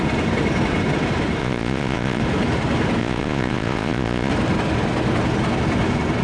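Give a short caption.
British Rail Class 31 diesel locomotive idling steadily at the platform.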